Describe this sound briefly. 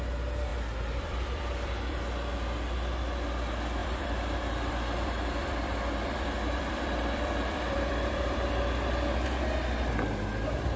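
Heavy earthmoving machinery's diesel engine running steadily with a deep rumble.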